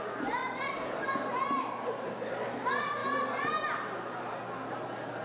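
Spectators shouting high-pitched calls, about four shouts of roughly half a second each, over the murmur of the crowd.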